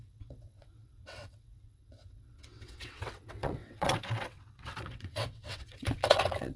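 A large sheet of patterned cardstock being handled on a silicone craft mat. A single knock comes at the start, then a quiet stretch. From about two and a half seconds in there is a run of rustles, flaps and taps as the sheet is lifted and turned over, loudest near the end.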